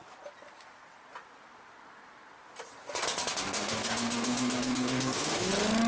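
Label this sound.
leaf vacuum engine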